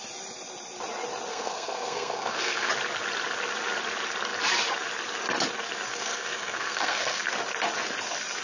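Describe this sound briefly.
Mutton curry sizzling in an aluminium kadai while a steel spoon stirs it, with scattered clinks and scrapes of the spoon against the pan.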